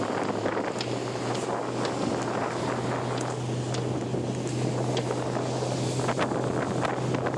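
Small motorboat under way: a steady low engine drone beneath heavy wind buffeting the microphone and the rush of water past the hull.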